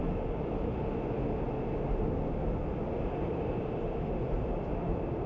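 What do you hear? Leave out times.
Pilatus Railway cog-railway train running: a steady, dense noise without distinct rail clicks.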